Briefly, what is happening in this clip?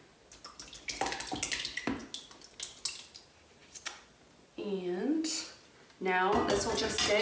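Thick yogurt pouring and plopping from a stainless steel pot into a coffee-filter-lined strainer.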